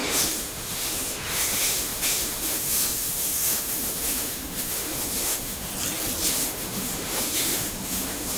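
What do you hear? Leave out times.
Fingers working cleanser through a man's beard and over his skin: a soft, continuous rubbing and rustling of hands in beard hair, full of tiny crackles.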